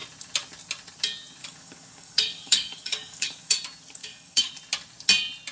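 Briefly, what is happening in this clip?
Metal spoon clinking repeatedly against a stainless steel saucepan as hot oil is spooned over dough rounds deep-frying in it, over a steady low sizzle of the oil.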